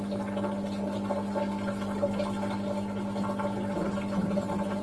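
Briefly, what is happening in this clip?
Samsung WW90K5410UW front-loading washing machine mid-cycle: a steady machine hum under water sloshing in the drum around wet laundry.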